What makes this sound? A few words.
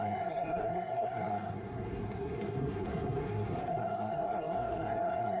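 train horn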